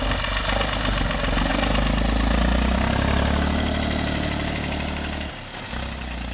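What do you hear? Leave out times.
A small tractor's engine running steadily.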